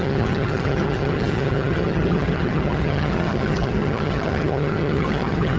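Water splashing and swishing as a swimmer does breaststroke strokes through a pool, over a steady faint hum.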